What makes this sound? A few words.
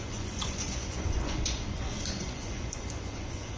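wall clock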